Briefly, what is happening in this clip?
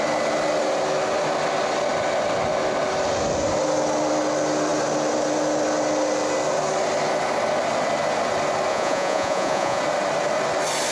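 Double-arbour multirip saw, driven by two 30 kW motors, running loud and steady with a constant hum under a dense whir.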